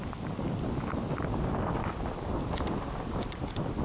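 Wind buffeting the camera's microphone in uneven gusts, a low rumble that is strongest about two seconds in.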